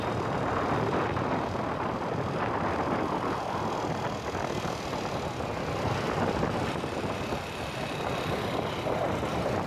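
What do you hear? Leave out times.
Dense motor-scooter and car traffic heard from a moving motorbike: a steady mix of small engines and road noise.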